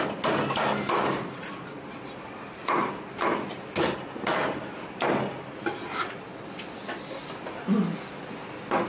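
Cleaver chopping through boiled chicken onto a thick round wooden chopping board: sharp, loud chops in short runs with pauses between.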